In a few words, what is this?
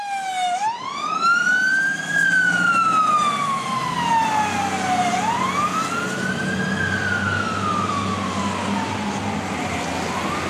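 fire engine siren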